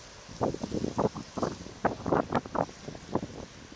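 Wind buffeting the microphone in irregular gusts, a rapid run of rough blasts that starts about half a second in and eases near the end.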